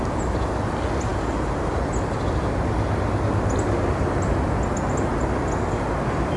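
Small songbirds giving many short, very high, thin calls, scattered irregularly, over a steady low rumble that is the loudest thing heard.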